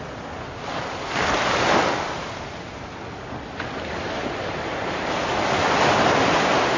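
Ocean surf: waves washing in as slow swells of hiss, one peaking about one and a half seconds in and a longer one building near the end.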